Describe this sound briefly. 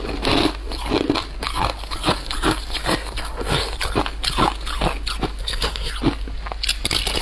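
Soft, snow-like frost ice being bitten and chewed close to a clip-on microphone: dense crunching and crackling.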